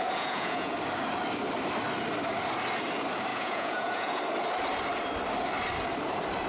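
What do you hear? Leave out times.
Diesel freight locomotive's air horn sounding for a grade crossing as it approaches: a long blast, a short one and a long one.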